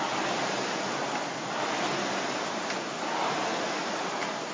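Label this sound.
rowing machine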